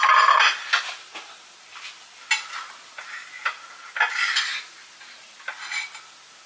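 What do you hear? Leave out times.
A table knife clinking and scraping on ceramic plates as a wedge of steamed suet pudding is cut and levered out. The loudest crockery clatter.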